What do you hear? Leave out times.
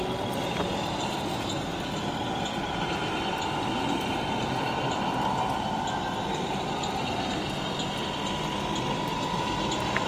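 Radio-controlled model semi-truck driving, a steady motor hum with a faint steady whine, under the hall's background noise.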